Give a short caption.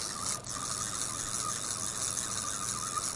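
Spinning fishing reel being cranked to reel in line.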